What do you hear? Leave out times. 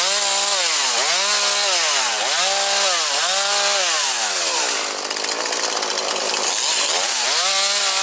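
ZimAni 450 two-stroke chainsaw cutting through branches and brush.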